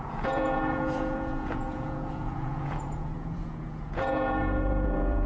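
A large bell struck twice, about four seconds apart, each stroke ringing on and slowly dying away. A deep low rumble comes in with the second stroke.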